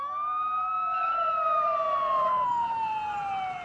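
Police car sirens wailing: one long wail climbs for about a second and a half, then slowly falls in pitch, with a second siren sounding under it for the first couple of seconds.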